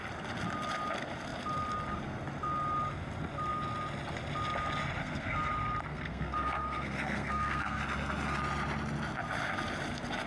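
Chevrolet Silverado pickup's engine running as the truck drives slowly and turns. A reversing alarm beeps steadily about once a second and stops about nine seconds in.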